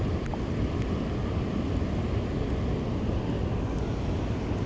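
Strong wind buffeting the microphone in a storm, over the steady rush of choppy water below a dam, with a few sharp clicks of raindrops hitting the recording device.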